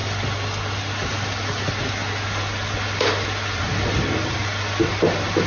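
Chicken pieces frying in a pan with a soft, steady sizzle. About three seconds in there is one sharp click, and a few light knocks near the end.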